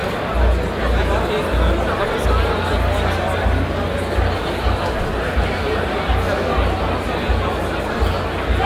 cologne, gloria, audience before concert
inside the club hall - audience before a concert
soundmap nrw - social ambiences and topographic foeld recordings
gloria, apostelnstraße